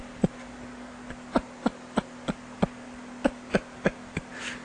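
A run of sharp small clicks, about three a second with a short break in the middle, over a steady low electrical hum.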